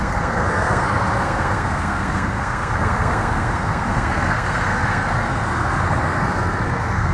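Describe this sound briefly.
Amtrak GE Genesis diesel locomotive accelerating out of a station with a passenger train, its engine working hard under load with a steady heavy rumble.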